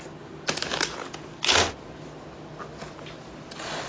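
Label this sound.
plastic bag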